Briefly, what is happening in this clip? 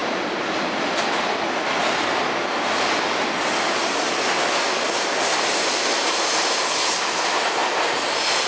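A 1980s Bombardier R-62A subway train running into a station, its wheels and running gear giving a loud, steady rail rumble.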